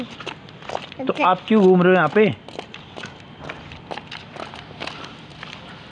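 A person's voice speaking one short phrase about one and a half seconds in, over a faint steady background hiss with small scattered clicks.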